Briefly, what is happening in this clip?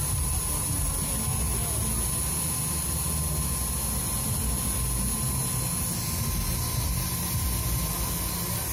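Pantograph engraving machine's cutter spindle running steadily with a high whine over a low hum as it cuts letters into a black two-ply engraving plate.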